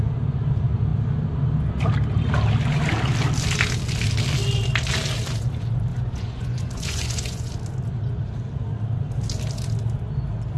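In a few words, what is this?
splashing water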